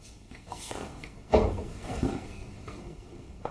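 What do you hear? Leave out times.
Metal motorcycle parts being handled and shifted by hand: a swing arm being worked into line with the frame bracket.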